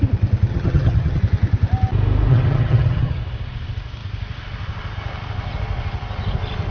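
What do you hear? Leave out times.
Motor scooter engine idling close by with a steady fast throb, voices talking over it.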